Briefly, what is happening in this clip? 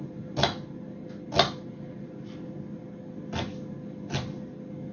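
Kitchen knife chopping a red onion on a wooden chopping board.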